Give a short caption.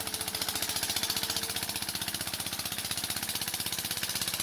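Mahindra Yuvraj NXT mini tractor's single-cylinder diesel engine running steadily under load while it pulls a rotavator through the soil.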